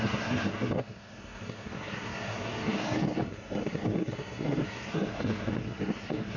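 Wind buffeting the microphone in irregular gusts. About a second in, an earlier steady broad rushing noise cuts off sharply.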